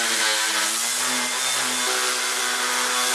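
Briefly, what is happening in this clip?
Cordless random orbital sander running steadily against a board, a motor whine over sanding hiss.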